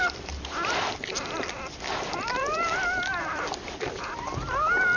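Newborn Swiss mountain dog puppy crying in thin, high, mewing squeals: three short cries, each rising then falling in pitch, while its mother licks it, with soft wet licking and rustling between the cries.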